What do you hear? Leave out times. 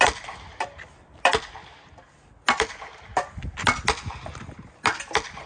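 Felling wedges being hammered into the cut of a fir that leans back.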